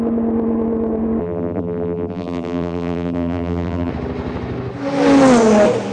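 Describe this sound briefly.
Sports car engines running hard at high, steady revs.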